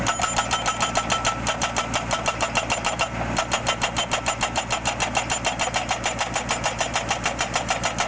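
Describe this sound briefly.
Tractor-mounted hydraulic hammer pounding a steel crash-barrier post into the ground in rapid, evenly spaced blows, over the tractor's running engine.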